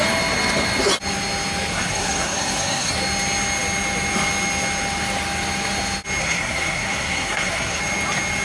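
Steady hum of a Boeing 787-8 airliner cabin with a constant high whine, dropping out briefly about a second in and again around six seconds.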